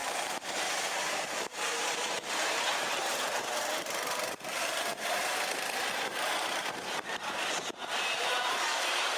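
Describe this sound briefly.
Go-kart engines running as several karts lap the track: a loud, steady engine noise with a few brief dips in level.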